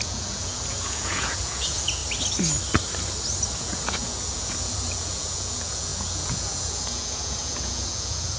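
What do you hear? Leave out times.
Steady high-pitched chorus of insects, with a few short chirps and clicks scattered through it.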